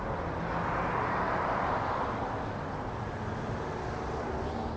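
Steady outdoor traffic noise with a low engine hum; a passing vehicle swells it about a second in, and it then fades back.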